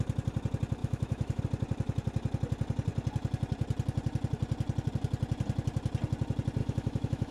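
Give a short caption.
A motor mower's 10 hp petrol engine chugging steadily in first gear, driving through its belt clutch, which now bites more strongly after an extra pulley was fitted.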